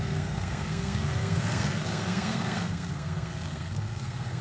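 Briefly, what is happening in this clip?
Several demolition derby cars' engines running loud and continuously, their revs rising and falling over one another as the cars push and ram.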